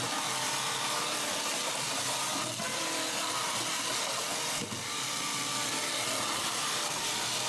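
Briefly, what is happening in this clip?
Small electric motors of two Bandai Break Go! Ga! toy fighting robots running steadily as the robots battle in a plastic arena, a dense whirring clatter with occasional knocks of plastic on plastic.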